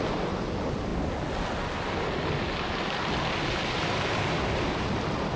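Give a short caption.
Sea waves breaking on a pebble beach.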